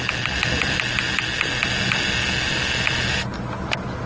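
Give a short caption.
Battery-powered toy train running on plastic track.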